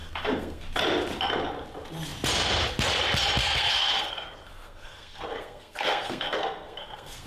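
Barbell loaded with rubber bumper plates being handled: a series of knocks and thuds with metallic pings that ring on for a second or two.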